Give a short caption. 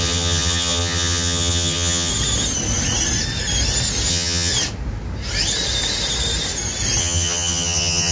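Small electric gear motors of a radio-controlled Bruder toy mini excavator whining at high pitch, the pitch wavering with motor speed as the tracks and arm are driven.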